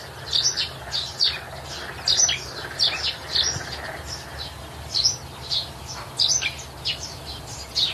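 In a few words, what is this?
birds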